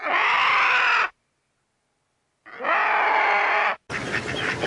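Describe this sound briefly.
A series of bird calls.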